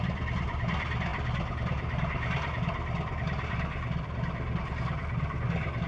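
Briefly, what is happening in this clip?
The inland cargo ship Eemspoort's diesel engine running under way, a steady deep throb with rapid pulsing, mixed with the churn of its propeller wash.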